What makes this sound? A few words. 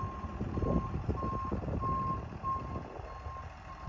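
reversing alarm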